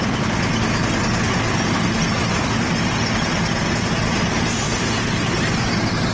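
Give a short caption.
Heavy railway machinery running.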